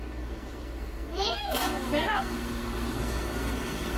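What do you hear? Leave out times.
A toddler's short, high-pitched vocalisations, wordless cries that rise and fall in pitch.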